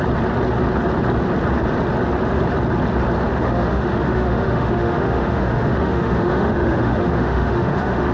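Hot tub jets running: a steady churning rush of water.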